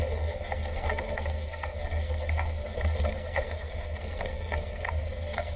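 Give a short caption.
Mountain bike rolling over a grassy, leaf-covered track: a steady low rumble with frequent rattles and knocks from the bike over the rough ground.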